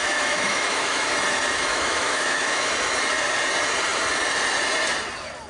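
Handheld craft heat tool blowing hot air to dry chalk paste on a chalkboard: a steady rush of air with a high whine running through it. It is switched off about four and a half seconds in and winds down.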